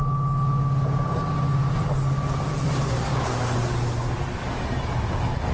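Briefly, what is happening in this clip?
EMD WDP4D diesel locomotive passing at speed: a steady high whine over the engine's low drone.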